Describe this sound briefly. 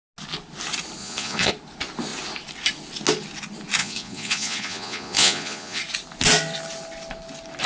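Steel secondary timing chain and cam sprockets of a Ford DOHC 4.6 V8 clinking and rattling as they are worked on by hand over the tensioner.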